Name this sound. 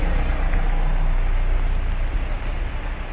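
vehicle engine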